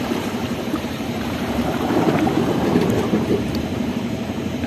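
Small sea waves washing and lapping against shoreline rocks, a steady wash of water.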